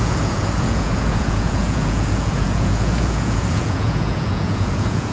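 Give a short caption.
Steady outdoor noise.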